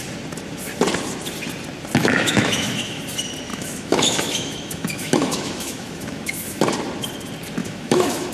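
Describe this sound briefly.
A tennis rally on an indoor hard court.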